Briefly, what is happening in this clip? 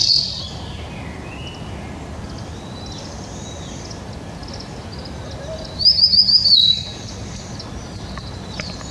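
Male blue-and-white flycatcher singing.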